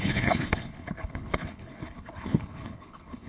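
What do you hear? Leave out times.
Footsteps, scuffs and rustling on mangrove mud and leaf litter.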